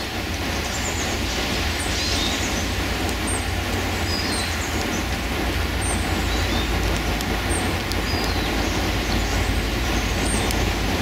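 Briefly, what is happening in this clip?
Outdoor ambience.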